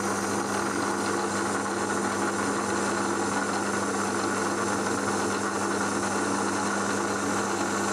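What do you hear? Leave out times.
Power drill boring a hole in wood with a Forstner bit.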